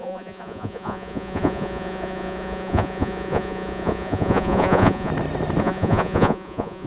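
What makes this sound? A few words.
tuk tuk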